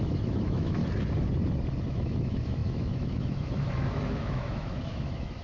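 Nissan Pathfinder 4WD engine working steadily under load as the vehicle crawls over uneven dirt.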